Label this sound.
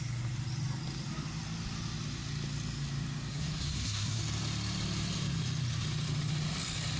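ATV engine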